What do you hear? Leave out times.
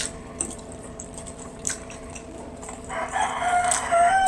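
Close-up eating sounds: scattered wet lip smacks and chewing clicks from a mouthful of braised pork hock and rice.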